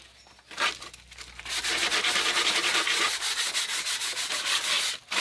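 Sandpaper rubbed by hand on the top of a wooden pallet-board stool: fast, even back-and-forth scratchy strokes, starting about a second in and stopping shortly before the end. A short burst of noise follows near the end.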